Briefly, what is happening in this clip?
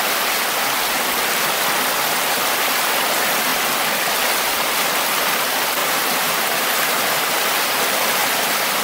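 Shallow mountain creek running over rounded stones.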